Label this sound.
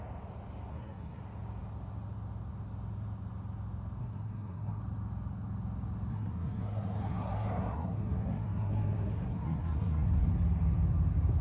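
train engine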